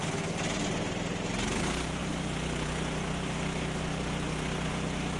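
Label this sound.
sawmill engine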